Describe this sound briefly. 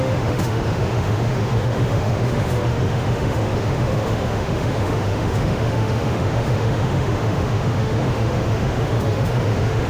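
Steady rushing noise with a low hum underneath, even throughout, with no distinct knocks, calls or voices.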